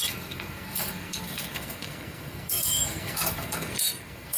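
Scattered metallic clicks and clinks from handling a diesel fuel feed pump clamped in a steel bench vise, among metal tools and parts, over a steady low hum.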